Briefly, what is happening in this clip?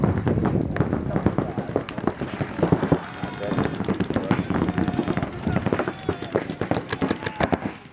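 Paintball markers firing in rapid, near-continuous strings of shots, with voices shouting over the gunfire.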